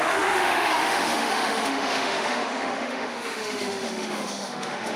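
A pack of NASCAR Xfinity Series stock cars with V8 engines passing at full speed. The engine pitches fall as the cars go by, and the sound fades as they head away down the track.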